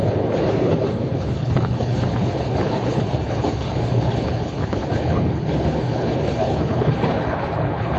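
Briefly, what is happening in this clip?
Running noise of a moving LHB passenger coach: a steady rumble with occasional clicks from the wheels on the track.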